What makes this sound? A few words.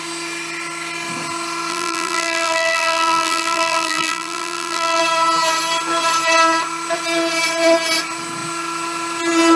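rotary tool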